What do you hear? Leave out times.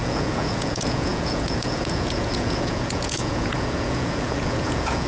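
Grilled shrimp's shell crackling and snapping as it is pulled apart by hand and its head twisted off, close to the microphone. The sound is a scattering of sharp crackles.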